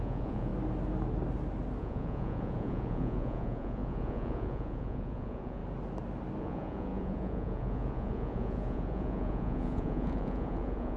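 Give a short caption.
Steady low hum of a running engine or motor.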